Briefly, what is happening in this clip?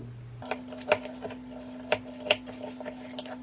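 Metal spoon clinking and scraping in a glass mug of yogurt and granola, irregular sharp clinks, a few of them loud.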